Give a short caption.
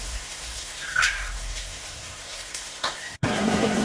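Spinach fritters frying in a pan of hot oil, a steady sizzle, with a couple of sharp clicks of a spoon against the pan.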